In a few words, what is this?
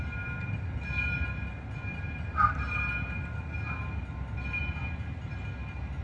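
locomotive bell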